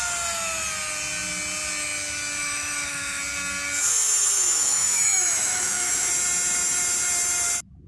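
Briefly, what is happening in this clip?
Small high-speed rotary tool spinning a polishing wheel against the steel inside an axe head's eye: a steady high whine whose pitches drift as the wheel is pressed and eased.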